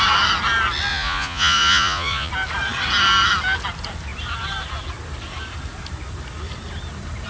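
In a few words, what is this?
geese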